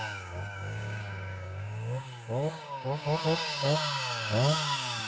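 Stihl 029 two-stroke chainsaw revving in quick throttle blips, each rev rising and falling in pitch, settling to a steadier, lower run for about a second and a half before the blipping resumes.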